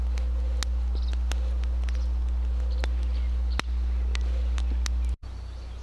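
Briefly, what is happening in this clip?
Campfire crackling.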